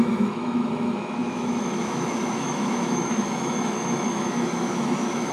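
Bosch stand mixer's motor running steadily, its dough hook kneading soft pretzel dough, with a thin high whine joining about one and a half seconds in.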